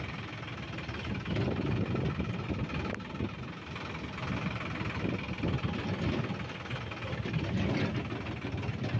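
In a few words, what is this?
tractor engine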